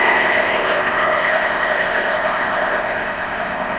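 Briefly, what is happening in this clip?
1967 Niigata 2UMA milling machine under power. A steady electric hum runs throughout.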